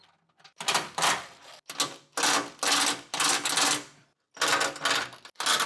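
Cordless impact wrench hammering in a series of short bursts, one after another, as it backs out the tight 12 mm bolts of the metal engine splash pan.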